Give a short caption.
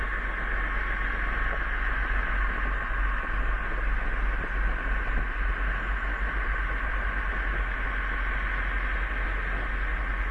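Steady hiss with a low electrical hum: the self-noise of a surveillance webcam's microphone, with no animal sounds.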